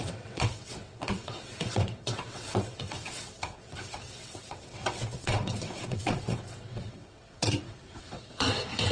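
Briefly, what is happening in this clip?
Hands pressing and gathering semolina dough in a stainless steel bowl, rubbing and scraping against the metal.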